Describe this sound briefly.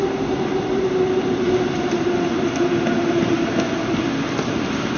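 Train in an underground station: a steady rumble with a humming whine that slowly drops in pitch.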